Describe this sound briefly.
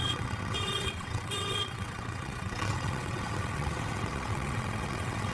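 JCB 3DX backhoe loader's diesel engine running steadily.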